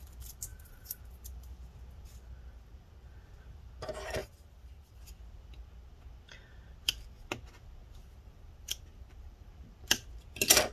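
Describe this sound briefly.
Scattered light clicks and ticks.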